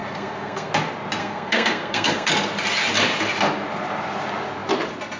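Metal baking sheet clattering and knocking against the oven's rack and runners as it is pushed in: a string of sharp knocks, thickest in the middle, with one more near the end, over a faint steady hum.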